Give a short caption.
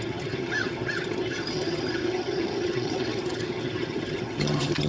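A steady low electric hum with several even pitched tones, typical of a bass boat's trolling motor.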